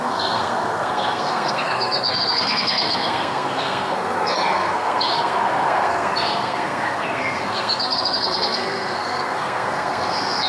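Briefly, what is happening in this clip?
Summer-morning room ambience: small birds chirping and trilling over a steady low background hiss.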